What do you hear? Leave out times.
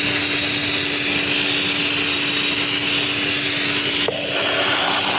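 Power washer running steadily, its motor giving a constant hum while the water jet hisses against the Jeep.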